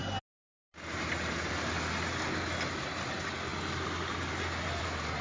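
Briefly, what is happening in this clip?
Diesel engine of an asphalt paver running steadily, a low drone with mechanical noise.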